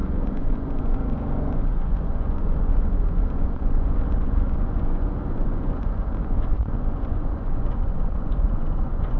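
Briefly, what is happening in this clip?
Car driving, heard from inside the cabin.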